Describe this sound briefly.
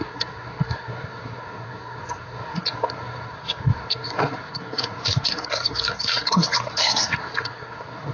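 Handling of a small cellophane-wrapped cardboard box: scattered light taps and clicks.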